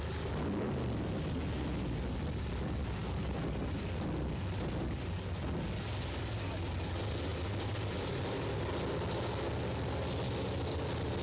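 Formula offroad buggy's engine running hard and revving on a steep dirt hill, loud throughout, its pitch rising and falling.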